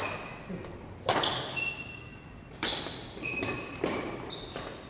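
Badminton rally: a shuttlecock struck by rackets four times, about a second and a half apart, each sharp hit echoing in the hall. Short high squeaks of shoes on the court floor come between the hits.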